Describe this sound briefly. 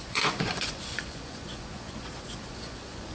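Small tools and plastic model parts being handled on a workbench.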